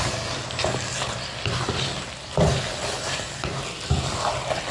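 A spoon stirring thick chicken masala in a nonstick kadai over sizzling heat, with a few sharp taps of the spoon against the pan.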